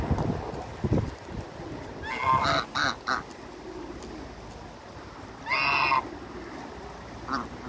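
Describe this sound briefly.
African geese honking in short calls.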